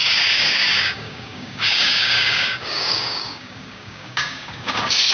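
A weightlifter's forceful breaths, loud and hissing, about four in a row of roughly a second each: he is taking big breaths to brace his trunk under a loaded barbell before descending into a squat.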